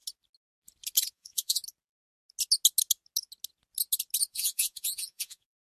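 Hamster sounds: quick, high clicks and crackles in four irregular clusters of about a second each, with short gaps between.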